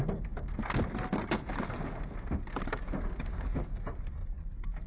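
Slush and bits of ice thrown up by a passing truck spattering against a car's windshield in a rapid, irregular run of sharp ticks and cracks over the low rumble of road noise. The hits thin out about four seconds in.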